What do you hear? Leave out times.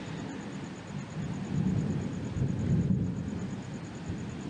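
Thunder over steady rain.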